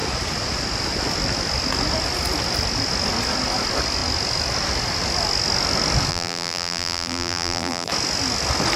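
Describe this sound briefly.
Insects chirring in a steady, unbroken high-pitched drone, with low background rumble and a few faint knocks.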